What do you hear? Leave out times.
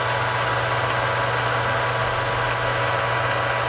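Manual lathe running steadily with its chuck spinning, a constant motor and gear hum made of several steady tones.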